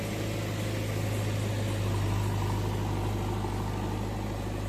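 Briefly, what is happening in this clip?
Diesel engines of a JCB backhoe loader and a tractor running close by, a steady low drone.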